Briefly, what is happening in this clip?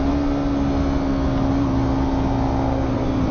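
Yamaha R25's parallel-twin engine through a Proliner TR1R slip-on exhaust, running at a steady, fairly high pitch.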